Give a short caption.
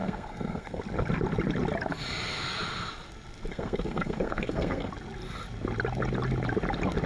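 Scuba breathing through a regulator underwater.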